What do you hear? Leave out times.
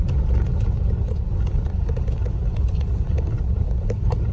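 Vehicle driving on a rough dirt road, heard from inside the cab: a steady low rumble of engine and tyres, with scattered sharp clicks and knocks from the uneven surface.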